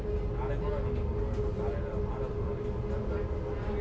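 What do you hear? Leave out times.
Singapore MRT train running at speed, heard from inside the car: a steady low rumble from the wheels and track, with a sustained motor whine.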